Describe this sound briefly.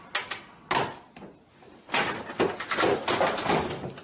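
A pet-door flap clattering and banging in its frame as a large animal squeezes through it. A few separate knocks come first.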